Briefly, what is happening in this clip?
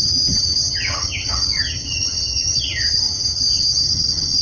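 Steady high-pitched drone of an insect chorus.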